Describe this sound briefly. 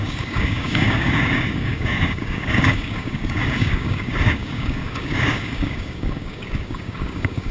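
Stand-up paddleboard paddle dipping and pulling through choppy salt water.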